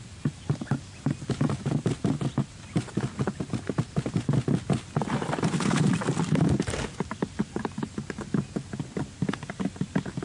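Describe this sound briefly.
Quail pecking grain off a hard tray.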